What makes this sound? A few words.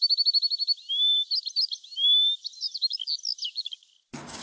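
bird, spoon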